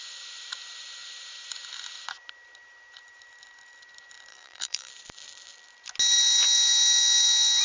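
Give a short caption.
A benchtop drill press runs with a steady high whine while drilling into a small metal quick-release fitting clamped in a vise.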